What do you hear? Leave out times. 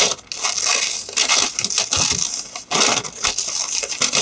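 Scissors cutting a spiral out of thin pattern paper.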